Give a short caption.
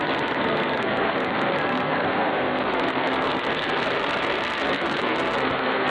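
Electric brushless motor and propeller of an RC model plane in flight, heard on board: a loud, steady rush of wind and prop noise with a faint motor tone that shifts in pitch now and then as the throttle changes.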